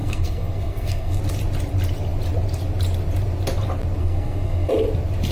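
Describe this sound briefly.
Kitchen handling noises while a stainless steel grinder jar is filled for a smoothie: soft clatter of banana slices and milk going in, and a few sharp knocks of the steel jar and a glass on the stone counter.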